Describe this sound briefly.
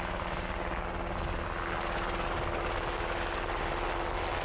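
Helicopter running steadily, a constant engine whine over a deep rotor hum.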